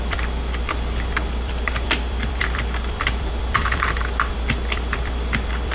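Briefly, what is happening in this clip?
Computer keyboard being typed on: irregular key clicks, some in quick runs, over a steady low hum.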